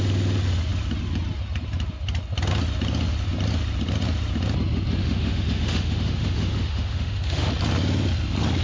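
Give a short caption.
V-twin chopper motorcycle engine running loud.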